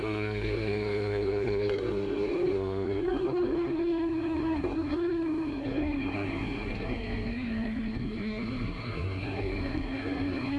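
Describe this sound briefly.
Sport motorcycle engine heard on board while riding, its pitch rising and falling slowly as the rider opens and eases the throttle.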